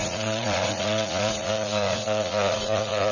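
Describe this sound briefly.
Petrol brush cutter (grass trimmer) engine running steadily while a steel blade cuts dry, dead grass.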